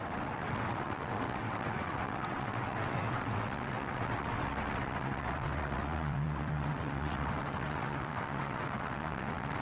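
Steady city traffic noise, with a heavier low vehicle rumble swelling about five and a half to seven and a half seconds in.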